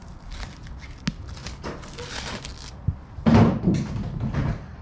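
Wrapping on a wingback chair rustling and crinkling as it is pulled and handled. There is a sharp click a little under a second in, and the loudest burst of handling noise comes about three seconds in.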